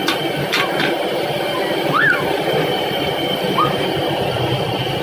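A steady background din with two sharp clicks in the first second and two brief chirping sounds, one near the middle and one later.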